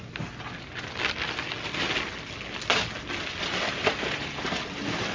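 Clear plastic packaging bags crinkling and rustling as they are handled, with a few sharp clicks along the way.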